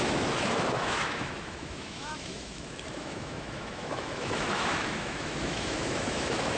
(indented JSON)
{
  "title": "Six-Fours-les-Plages, France - Ile des Embiez",
  "date": "2019-05-30 15:10:00",
  "description": "Ile des Embiez - plage\nambiance\nZOOM H6",
  "latitude": "43.07",
  "longitude": "5.78",
  "altitude": "17",
  "timezone": "Europe/Paris"
}